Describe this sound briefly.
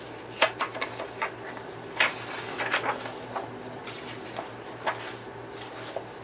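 Paper pages of a coloring book being turned by hand: rustling.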